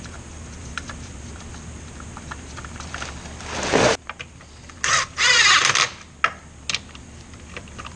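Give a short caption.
Cordless DeWalt driver run in three short bursts, driving in the fasteners of the cover over a Hydro-Gear transaxle, with a wavering motor whine in the longest burst. Light clicks and rattles of the cover and bolts being handled come before the bursts.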